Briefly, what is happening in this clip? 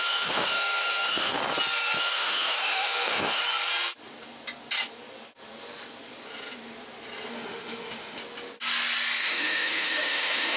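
A run of woodworking power tools working walnut boards.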